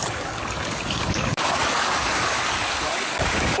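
Seawater washing over reef rock and surging in and out of a hole in the rock, a steady rushing noise that grows a little louder about one and a half seconds in.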